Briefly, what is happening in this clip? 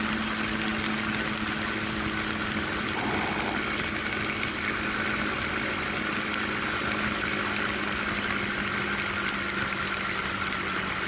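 Small 150 cc Yamaha motorcycle's single-cylinder engine running steadily at highway cruising speed, with wind and tyre noise from the wet road.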